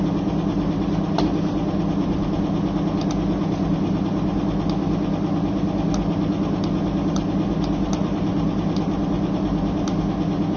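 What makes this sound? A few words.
hum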